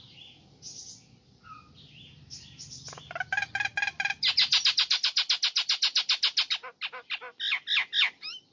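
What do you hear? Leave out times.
Female common myna calling: a varied string of chirps, whistles and harsh notes.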